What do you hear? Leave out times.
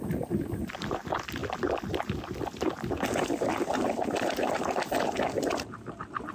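Water boiling hard in a large pot around lidded glass jars, a dense bubbling and spattering.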